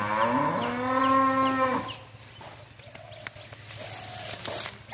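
A cow mooing once, a long call of about two seconds that rises at its start and then holds steady. A short, high, falling chirp repeats a few times a second throughout.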